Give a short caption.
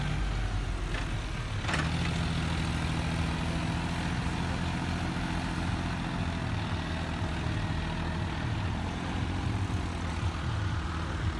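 John Deere 5050D tractor's three-cylinder diesel engine running steadily under load as it drags a krawa scraper blade through loose sandy soil.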